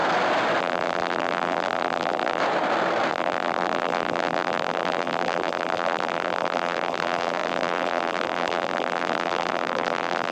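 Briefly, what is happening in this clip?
Long strings of firecrackers laid on the ground going off in a dense, unbroken crackle.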